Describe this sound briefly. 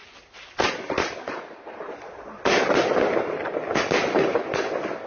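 Firework battery firing a rapid volley: two early bangs.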